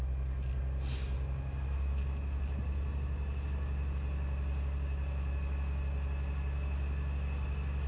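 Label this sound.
truck engine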